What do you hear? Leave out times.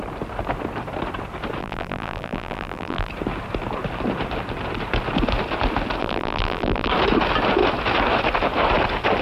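Hoofbeats of several ridden horses on dry, rocky ground.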